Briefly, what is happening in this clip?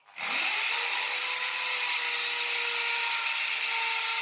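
Corded electric drill boring into a wall.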